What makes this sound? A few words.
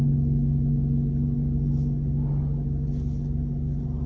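ringing tone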